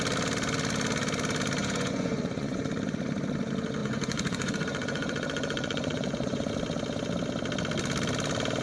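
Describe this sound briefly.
Single-cylinder diesel engine of a two-wheel walking tractor running hard under load, hauling a loaded rice trailer through deep mud. Its pitch rises and falls as the wheels churn, and the sound changes abruptly a few times.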